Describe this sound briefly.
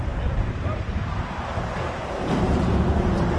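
Wind buffeting the microphone of a roof-mounted camera on a moving car, over the steady noise of city street traffic.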